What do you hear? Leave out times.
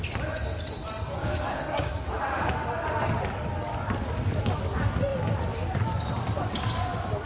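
Live basketball game in a large sports hall: a basketball bouncing on the court among players' and onlookers' voices, which carry on without a break.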